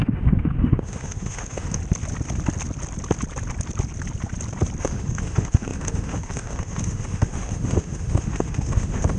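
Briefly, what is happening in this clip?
Water splashing and dripping around a paddled surfski, with many small pattering drops on the hull.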